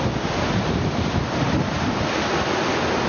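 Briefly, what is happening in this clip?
Wind buffeting the microphone over the steady rush of surf, a loud low rumbling noise.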